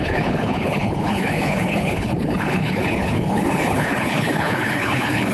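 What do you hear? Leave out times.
Howrah Rajdhani Express coaches passing at speed close by: a loud, steady rumble of wheels on rail, with clatter as the wheels cross the rail joints.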